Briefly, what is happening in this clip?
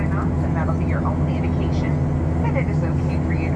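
Steady cabin drone of a Boeing 737-700 in climb: its CFM56-7B turbofans and airflow heard from a forward window seat, a constant low hum. Indistinct passenger voices come and go over it.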